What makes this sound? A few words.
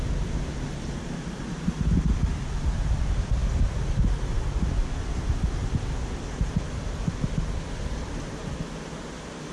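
mechanical hum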